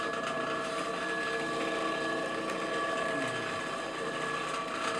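Electric potter's wheel running at a steady speed, its motor giving a steady whine with several tones, while wet clay is centred on the spinning wheel head under the hands.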